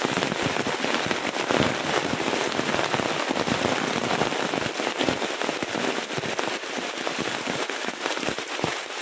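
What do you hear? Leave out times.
Heavy rain falling steadily.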